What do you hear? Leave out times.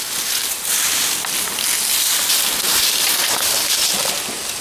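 Dry leaf litter and twigs rustling and crackling under an African elephant's feet as it walks past at close range, with a few small snaps.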